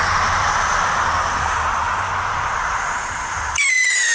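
Whistling screamer rocket: a steady hiss while its fuse burns, then, about three and a half seconds in, a loud, high, shrill whistle that dips slightly in pitch as the rocket lifts off.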